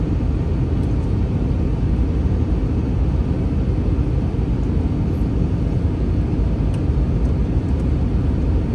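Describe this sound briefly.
Steady low rumble of cabin noise inside an Airbus A321 airliner: its engines and the air rushing past the fuselage, unchanging throughout.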